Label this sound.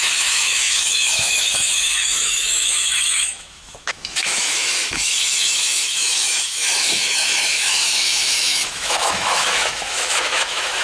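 hand rubbing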